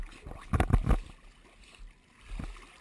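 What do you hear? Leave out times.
Pool water splashing and sloshing as a dog swims close to the camera.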